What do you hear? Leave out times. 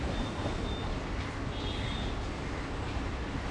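A train running at the station with a loud, steady rumble.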